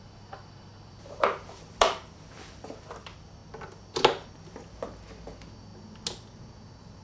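Clicks and knocks of a guitar cable's jack plug being pushed into a small Vox practice amplifier's input and a hand working the amp's top panel: a handful of sharp clicks, the loudest about one and a half seconds in, another half a second later and one near four and a half seconds in, then a single sharp click a couple of seconds later. A steady low electrical hum sits underneath.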